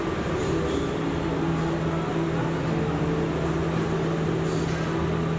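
Steady hum and rumble of factory machinery around a rubber compression molding press, with a few short sharp clatters or hisses.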